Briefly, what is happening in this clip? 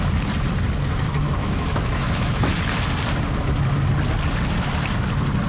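Steady low hum of a fishing boat's engine, with wind on the microphone.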